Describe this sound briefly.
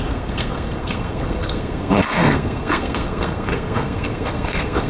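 Biting and chewing loaded nacho tortilla chips.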